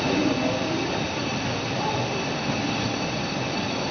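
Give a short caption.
Steady jet-engine whine and rush, the played-back engine sound of the model airport's airliners, with a murmur of visitors' voices underneath.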